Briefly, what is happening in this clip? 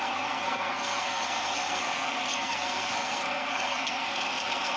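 Homemade wood lathe running while a hand-held turning chisel scrapes and cuts a spinning wooden blank for a file handle: a steady motor and cutting noise.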